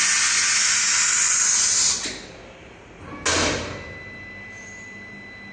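Automatic tool change on an EMCO Concept Mill 55 CNC mill. There is a loud hiss for about two seconds, then a single sharp clunk about three seconds in as the new tool is taken into the spindle.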